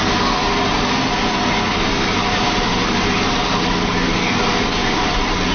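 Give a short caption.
John Deere 6920S tractor's diesel engine running steadily under load, pulling a five-furrow Dowdeswell plough.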